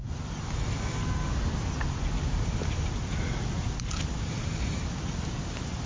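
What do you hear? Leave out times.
Steady low rumble of wind buffeting the microphone, mixed with road traffic in the background.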